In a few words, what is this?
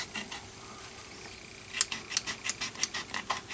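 scissors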